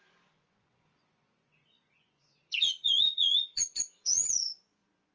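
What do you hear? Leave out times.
Orange-headed thrush singing.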